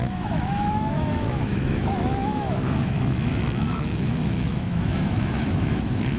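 Motocross dirt-bike engines running hard and revving, a loud continuous din whose pitch rises and falls as the bikes race over the track.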